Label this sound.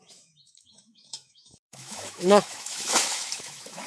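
water splashing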